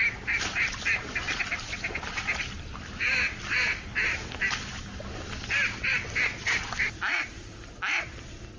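Duck quacking in several runs of short quacks, one run quick-fire, ending with two louder, longer quacks near the end.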